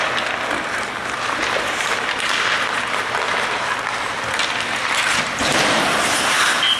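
Ice hockey practice: skates scraping and carving on the ice, with sticks and pucks clacking in quick, irregular strikes. A short, high, steady whistle sounds near the end.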